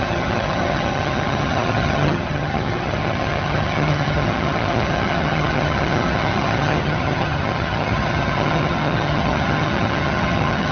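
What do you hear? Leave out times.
Two large farm tractors' diesel engines running steadily under load as they tow a hen shed on chains, with a handful of brief knocks.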